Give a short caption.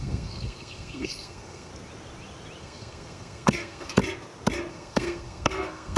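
Wooden pestle pounding pomegranate seeds in a big stone mortar.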